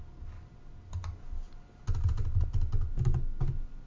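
Computer keyboard typing: a few sharp clicks about a second in, then a quick, irregular run of keystrokes from about halfway through.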